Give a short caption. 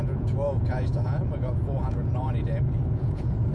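Steady low road and engine rumble inside the cabin of a moving Volkswagen Golf TSI, with snatches of conversation over it.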